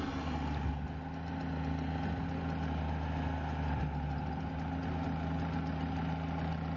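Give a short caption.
Skid-steer loader's diesel engine working, its pitch dipping and recovering again and again as the machine is loaded.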